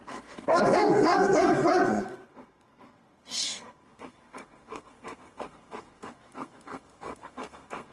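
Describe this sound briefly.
German Shepherd dog barking on command.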